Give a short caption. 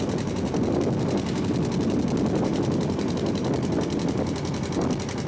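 Boat engine running hard with a rapid, even pulse, mixed with wind buffeting the microphone and water rushing past the hull in rough, choppy water.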